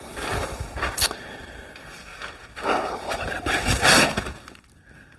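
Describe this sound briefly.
Shuffling footsteps and rustling on a cloth floor cover.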